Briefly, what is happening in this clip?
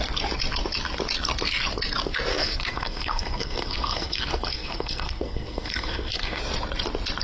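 Close-miked sucking and slurping of beef bone marrow straight from the cut bone, with wet chewing and small mouth clicks between.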